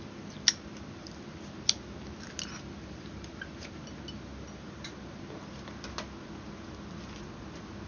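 Clear slime being handled and pressed by hand, giving sharp pops and clicks: three loud ones in the first three seconds, then fainter scattered crackles. A faint steady hum runs underneath.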